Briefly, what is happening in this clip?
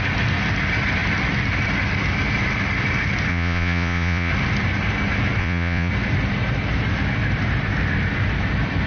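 HO-scale model freight train running along the layout's track, a steady whirring rattle of its motor and wheels on the rails that slowly fades as the train moves away.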